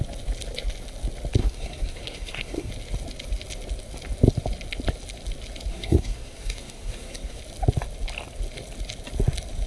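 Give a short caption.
Underwater sound picked up through a camera housing: irregular clicks and crackles over a low rumble.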